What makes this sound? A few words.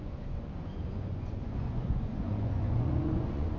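car engine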